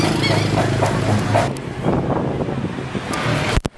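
Street traffic: passing cars and motorbikes hum and rush, through a faulty camera microphone that adds a wind-like noise. A sharp click and a brief dropout come just before the end.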